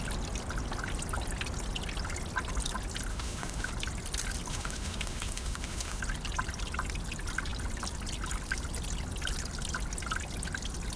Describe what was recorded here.
Little Stream water under an ice cover, further sounds of a snow storm. Temp -4°C, 50Km/h Wind from north, little snow fall, alt 1200m, Recording gear : Zoom H6 with DPA 4060 in a blimp (quasi binaural)